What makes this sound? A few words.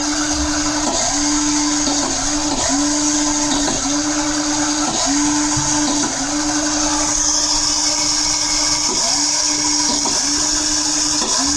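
electric motor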